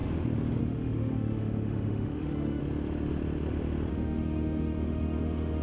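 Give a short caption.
Yamaha Raptor 700 ATV's single-cylinder four-stroke engine running steadily under way at a constant pace.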